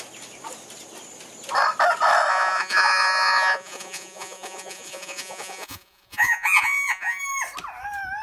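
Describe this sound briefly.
Chickens clucking.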